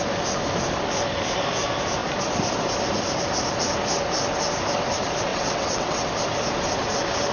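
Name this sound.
insects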